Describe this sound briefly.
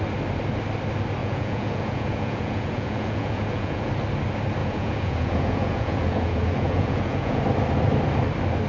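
A 2011 NABI 416.15 transit bus under way, heard from inside the cabin: its Cummins ISL9 diesel engine, driving a ZF Ecolife six-speed automatic, runs with steady road noise.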